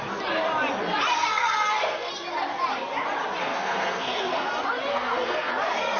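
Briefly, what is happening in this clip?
Hubbub of a group of children and adults chattering at once, many voices overlapping with no single voice standing out, in a large tent.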